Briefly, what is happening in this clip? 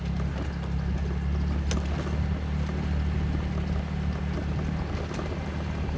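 TVS Ntorq 125 scooter's single-cylinder four-stroke engine running steadily while riding over a dirt track, under a rushing noise of wind and tyres.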